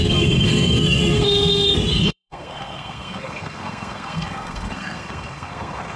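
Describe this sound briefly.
City traffic heard from a motorcycle: engines running with several vehicle horns honking.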